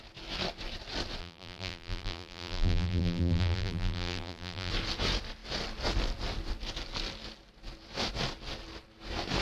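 Clear plastic packaging bag crinkling and rustling as a memory-foam lumbar cushion is pulled out of it, with a heavier low rumble of handling about two and a half seconds in.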